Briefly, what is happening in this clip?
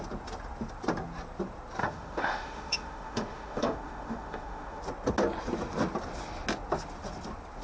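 Sheet-metal burner door of a gas boiler being picked up and fitted against the boiler's casing: scattered knocks and clanks.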